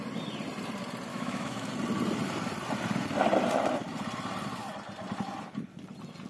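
Motorcycle engine running, a steady low rumble that drops away about five and a half seconds in.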